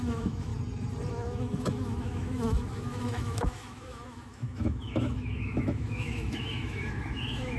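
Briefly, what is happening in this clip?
Honeybees buzzing in a steady hum from an open hive colony. A few sharp clicks break in.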